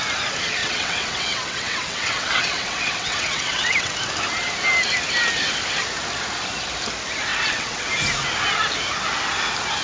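Birds calling over each other: a steady scatter of short chirps and whistled notes, with a louder call right at the end.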